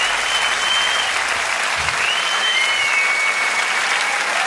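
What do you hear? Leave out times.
Concert crowd applauding and cheering.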